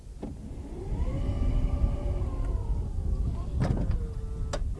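BMW 4 Series Gran Coupe's powered tailgate closing on the key fob's command: a click, then the tailgate motor whining for about three seconds, rising and then falling in pitch, and a sharp click as the tailgate shuts and another about a second later as it latches.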